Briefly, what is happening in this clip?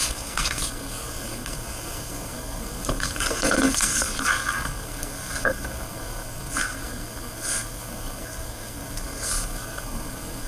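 Heavy cardstock being folded over and pressed down by hand and with a bone folder: scattered crinkles, scrapes and light taps.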